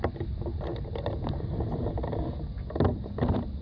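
Wind buffeting the microphone as a low, unsteady rumble, with scattered clicks and scuffs, louder around three seconds in.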